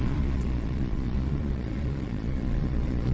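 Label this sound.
car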